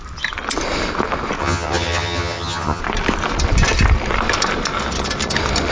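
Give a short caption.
Bicycle being ridden over a rough surface.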